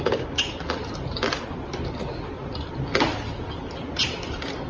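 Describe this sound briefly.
Hard sugar shells of candied fruit (tanghulu) cracking and crunching between the teeth during chewing: scattered sharp clicks and cracks.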